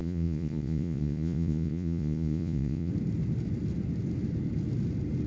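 Steady low rumble of a Boeing 737's engines and airflow heard inside the cabin during the climb after takeoff.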